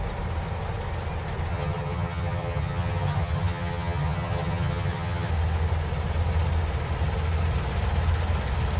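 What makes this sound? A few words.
combine harvester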